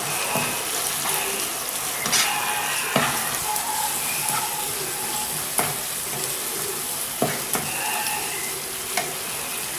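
Onions, chillies and sauce sizzling in a nonstick frying pan while a slotted spatula stirs them in with chilli powder, scraping and tapping against the pan every second or two over a steady frying hiss.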